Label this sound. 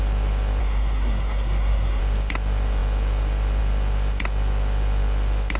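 computer mouse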